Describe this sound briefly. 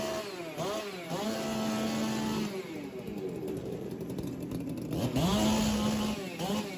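Two Husqvarna 390 XP two-stroke chainsaws being run in, getting sharply louder as a door to their room opens. After a steady run they rev up and down over and over, the pitch rising and falling with steady high-revving stretches between the swells.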